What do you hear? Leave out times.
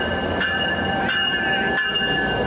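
Passenger diesel locomotive passing close by and sounding its multi-chime air horn.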